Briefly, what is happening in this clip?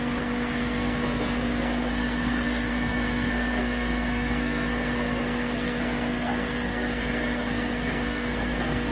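Fire-service vehicle engine running steadily, a constant mechanical drone with an even hum, as it powers the aerial platform at a chimney fire.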